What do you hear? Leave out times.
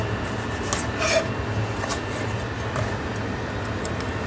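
Knife filleting a sea bass on a plastic cutting board.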